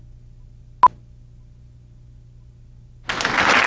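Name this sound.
beeps, applause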